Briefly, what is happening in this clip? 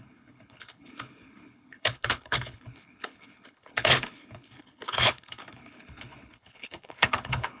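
Paper and craft materials being handled at a desk.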